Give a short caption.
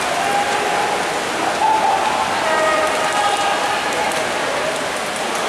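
Steady wash of splashing from racing swimmers mixed with the noise of a crowd at a swim meet, with spectators yelling now and then.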